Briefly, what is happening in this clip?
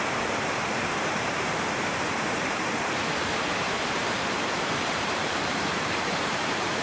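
Waterfall pouring down a rock gorge: a steady, loud rush of falling water.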